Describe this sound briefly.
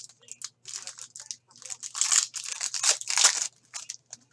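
Hockey card packs being torn open and their wrappers crinkled in repeated crackly bursts, with cards handled and shuffled. A steady low hum runs underneath.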